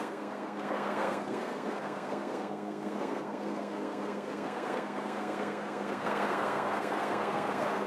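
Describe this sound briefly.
Motorboat under way: a steady engine hum under the continuous rush and splash of water along the hull, with wind buffeting the microphone.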